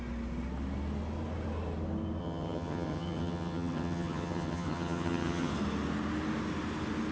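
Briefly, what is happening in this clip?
Kubota SVL75 compact track loader's diesel engine working under load as the machine drives on ice on studded rubber tracks; the engine note sags and picks back up several times, over scraping and clatter from the tracks.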